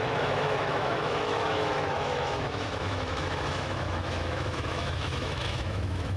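A field of open-wheel modified dirt-track race cars running laps together, their engines mixing into a loud, steady engine noise as the pack comes through the turn.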